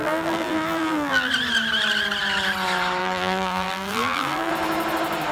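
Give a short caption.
BMW E30 engine held at high revs while it spins its rear tyres, with tyre screech over it. The revs dip and climb back several times.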